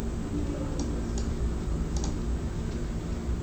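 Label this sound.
clicks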